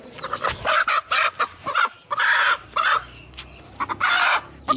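Chickens squawking and clucking in a string of short, loud calls.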